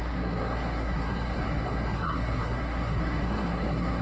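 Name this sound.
rat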